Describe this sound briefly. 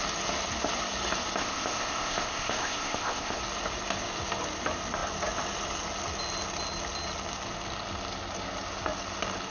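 Chopped onion, garlic and diced tomato sizzling in hot olive oil in a non-stick wok, a steady frying hiss with frequent sharp pops and ticks, while a wooden spoon stirs them around the pan.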